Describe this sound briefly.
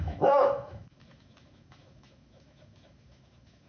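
Beagle barking.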